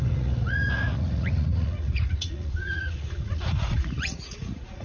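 Baby monkey giving several short high squeaks, then a longer rising-and-falling squeal about four seconds in. A low motor hum fades out about two seconds in.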